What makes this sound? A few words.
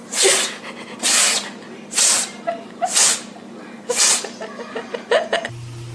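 cat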